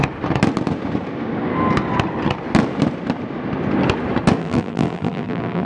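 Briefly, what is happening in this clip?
Aerial fireworks display: shells bursting in a rapid, unbroken stream of sharp bangs over a steady wash of noise.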